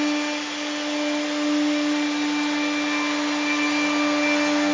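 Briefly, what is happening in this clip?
Plunge router switched on, running at full speed with a steady high whine as it cuts a rectangular recess into a wooden board, guided by a clamped template.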